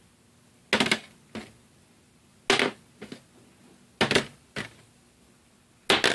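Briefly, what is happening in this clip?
An empty bullet casing is flipped again and again and clatters down onto a hard tabletop.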